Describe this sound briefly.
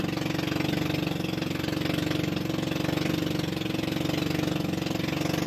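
Engine of a motorized outrigger boat (bangka) running steadily at constant speed, with a steady hiss of water and wind over it.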